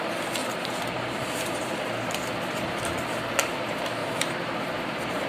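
A few faint, crisp crackles of a paper origami bird being handled and creased by hand, the sharpest about three and a half seconds in, over a steady background hiss.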